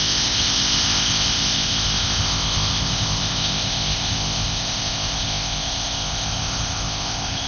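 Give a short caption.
Portable bandsaw mill sawing lengthwise through a squared log: its engine runs steadily under load under the hiss of the band blade in the wood.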